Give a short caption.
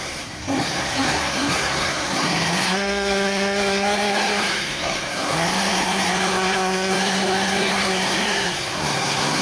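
Two-stroke gas chainsaw cutting into a wood carving.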